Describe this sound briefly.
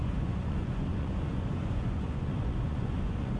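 Steady road and wind noise inside the cabin of a car driving at speed, with no distinct events.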